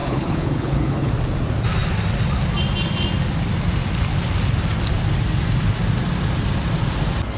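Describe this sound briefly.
Road traffic: vehicle engines running and passing, with a steady low rumble and road noise.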